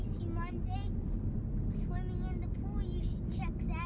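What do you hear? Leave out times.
Steady road and engine rumble inside a moving car's cabin, with a young girl's voice talking over it through most of the stretch.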